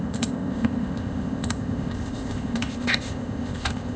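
A few scattered sharp clicks from a computer keyboard and mouse, a pair about half a second in and a cluster near the end, over a steady low hum.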